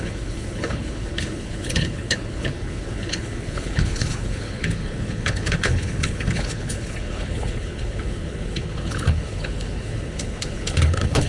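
Scattered small clicks and rattles of a screwdriver and thin thermostat wires being worked at the screw terminals of a furnace control board, over a steady low rumble.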